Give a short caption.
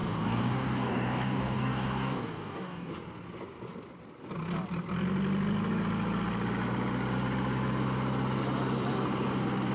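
JCB backhoe loader's diesel engine running as the machine works its front loader bucket into gravel.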